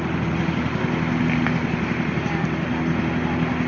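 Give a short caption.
Honda scooter's small engine running under way, mixed with a steady rush of wind and road noise.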